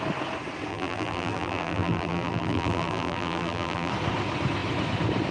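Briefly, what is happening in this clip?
Nissan Diesel concrete mixer truck's diesel engine idling steadily.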